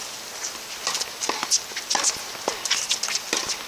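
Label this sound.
taps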